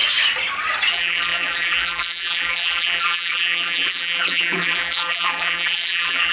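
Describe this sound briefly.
A flock of budgerigars chattering and squawking, many short calls overlapping without a break.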